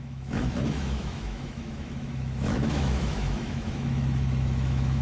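Custom-built 2332cc air-cooled VW flat-four Baja engine running through a stainless buggy exhaust with A1 mufflers, revved briefly twice over a steady run, the second rev louder.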